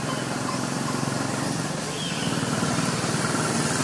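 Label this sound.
vehicle engine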